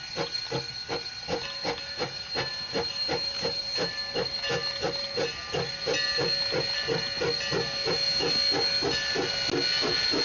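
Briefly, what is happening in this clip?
Steam locomotive working past at close range.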